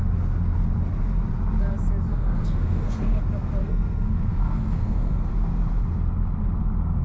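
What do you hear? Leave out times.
Steady low rumble of a car's road and engine noise, heard from inside the cabin while driving slowly.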